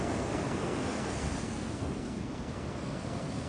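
Atlantic ocean surf breaking and washing up a black sand beach, a steady rush of foam.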